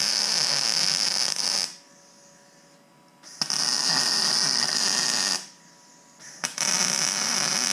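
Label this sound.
MIG welder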